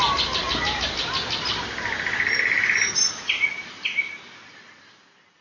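Small birds chirping over a faint outdoor ambience: a fast run of high pulsing chirps, then a short buzzy trill, then two brief chirps, with the whole sound fading away to silence near the end.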